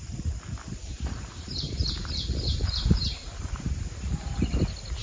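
A bird calling a quick run of about six short, high chirps, about five a second, starting a little under two seconds in. Low rumble and thumps sound underneath.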